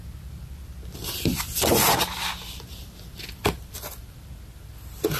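Sheets of 12x12 patterned scrapbook paper being handled and swapped: a paper rustle about a second in, a sharp tap near the middle, and a shorter rustle near the end.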